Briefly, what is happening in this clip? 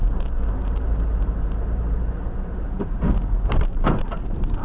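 Dashcam recording of a vehicle driving on a highway: loud low road and engine rumble.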